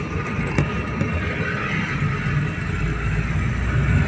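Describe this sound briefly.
A car driving on town streets, heard from inside the cabin: steady engine and road noise that swells and eases a little with speed.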